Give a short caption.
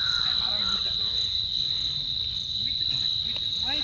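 Insects chirring in one steady, unbroken high-pitched tone.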